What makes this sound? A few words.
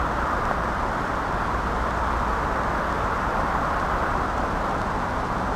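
ambient noise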